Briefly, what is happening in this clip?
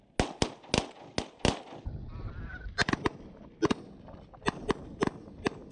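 A rapid volley of about fifteen shotgun blasts from several hunters firing at a flock of Canada geese, some shots close together in pairs. Canada geese honk between the shots.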